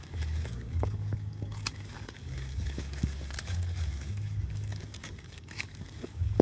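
Rustling and crackling of stiff, spiny pineapple leaves being brushed and pushed aside, with a few sharp snaps, the loudest near the end.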